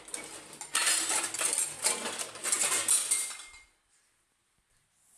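Metal spoons and dishes clattering as a spoon is taken from among the utensils, in two spells with a short lull about half a second in, stopping about three and a half seconds in.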